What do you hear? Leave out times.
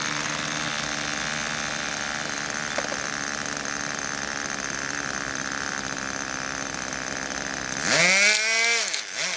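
Small radio-controlled model airplane engine running at high revs.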